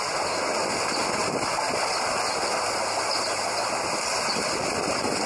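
Choppy lake water splashing and lapping, with wind on the microphone.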